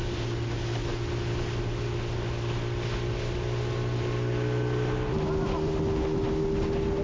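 Outboard motor of a small open boat running steadily under way, with wind on the microphone. The engine's hum changes abruptly about five seconds in.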